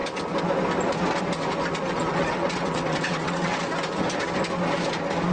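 Rally car engine running hard on a gravel stage, heard inside the cabin, with a dense crackle of gravel and stones hitting the underside and wheel arches.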